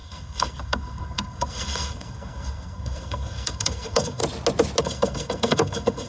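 Hand screwdriver backing screws out of a car's plastic dashboard trim: scattered clicks and taps of the tool against the screw heads and plastic, becoming a quicker run of sharp clicks about three and a half seconds in.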